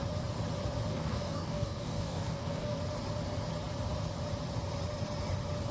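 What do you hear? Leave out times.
Steady jet airliner cabin noise in flight: a constant low rushing drone of engines and airflow, with a steady humming tone over it.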